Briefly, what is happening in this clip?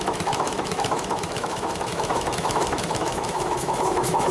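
Historic diesel engine being air-started.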